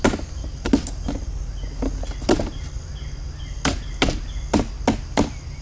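A folded paper seed packet being unfolded by hand: a series of sharp, irregular paper snaps and crinkles.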